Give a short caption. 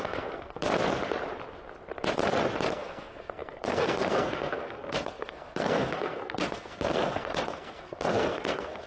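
Weco Big Surprise firework battery firing shot after shot.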